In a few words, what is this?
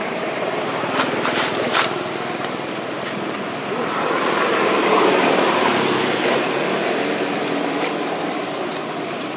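ambient noise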